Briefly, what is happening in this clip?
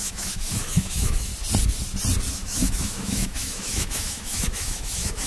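Marker writing being wiped off a whiteboard with an eraser.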